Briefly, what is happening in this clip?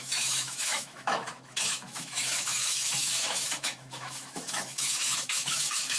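Metal shovels scraping and brooms sweeping across a dusty concrete floor: a quick, irregular run of scrapes and strokes that overlap.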